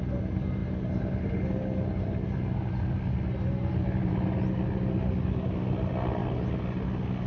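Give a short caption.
Military helicopter flying at a distance: a steady low drone with a rapid flutter from its rotor.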